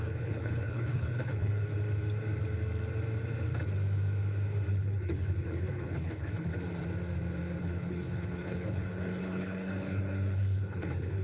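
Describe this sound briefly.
Rally car engine heard from inside the cabin under hard acceleration. The pitch climbs and drops back again and again as it is shifted through the gears.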